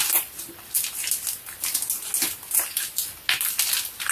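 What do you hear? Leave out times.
Black slime made with glue and shaving foam being kneaded and stretched by hand, giving quiet, irregular crackles and clicks, with a few louder ones scattered through.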